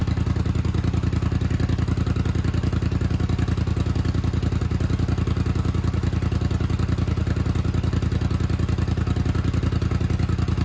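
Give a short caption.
Polaris Sportsman 850's parallel-twin engine starting up and idling steadily through a freshly installed RJWC Krossflow aftermarket exhaust.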